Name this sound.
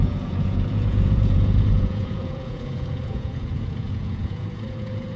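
truck engine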